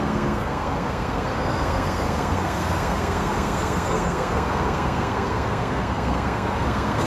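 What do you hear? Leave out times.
Busy multi-lane highway traffic.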